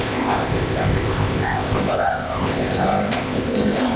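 People talking over a steady low rushing noise from the flooded river in full spate.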